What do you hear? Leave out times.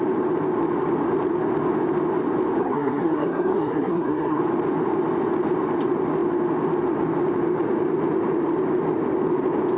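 Steady cabin noise of an airliner in flight, heard from inside: the constant sound of the jet engines and air rushing past the fuselage, low and even with no change in pitch.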